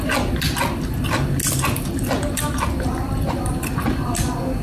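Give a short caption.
Baby monkey chewing and biting food.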